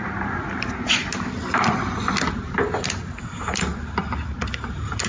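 Irregular sharp clicks and clunks of the Kingston gear head lathe's headstock speed selector being turned through its positions, over a low steady hum.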